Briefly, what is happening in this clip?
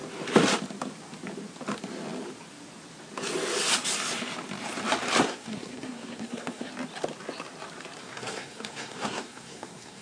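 Cardboard shoebox being handled.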